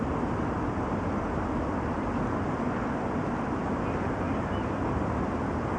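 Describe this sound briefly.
Steady outdoor background rumble, even throughout, with no distinct calls or knocks.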